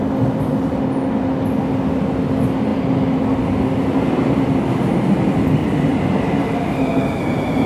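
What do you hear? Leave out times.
CAF-built metro train running into an underground station: continuous rumble of wheels on rails.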